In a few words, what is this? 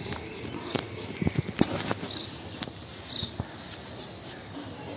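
outdoor ambience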